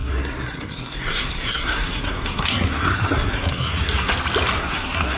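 A hooked yellow catfish (manjatta) splashing and rippling at the water surface as it is drawn in on the line. Insects chirp in a thin, high, on-and-off trill over a low steady rumble.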